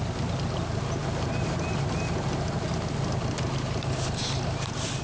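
Small boat motor running steadily, a low even drone.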